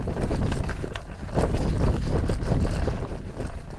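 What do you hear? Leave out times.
Mountain bike ridden over a rocky, leaf-strewn trail: wind buffets the microphone while the tyres and frame clatter and knock over the rocks.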